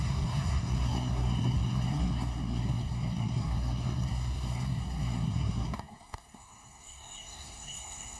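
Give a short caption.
Engine of an open safari vehicle running steadily as it drives through the bush, a low even drone.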